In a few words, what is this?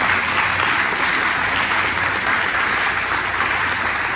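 applause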